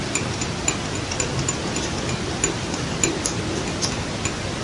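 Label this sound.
palette knife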